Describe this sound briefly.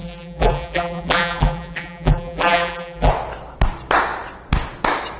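Body percussion.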